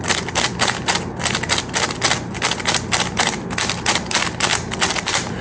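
WRM V9 magnetic speedcube with maglev in place of its springs, turned quickly in the hands: a rapid, irregular string of light plastic clicks as the layers snap into alignment, several a second, in runs of repeated slice turns. Its turning is so smooth.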